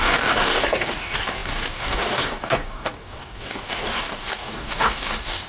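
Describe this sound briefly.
Scraping and knocking of a heavy concrete raised-bed post being wrestled out of the soil by hand.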